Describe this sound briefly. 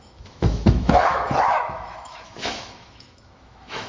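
A small dog barking angrily, the barks slowed down and deepened.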